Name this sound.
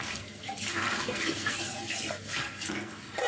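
water tap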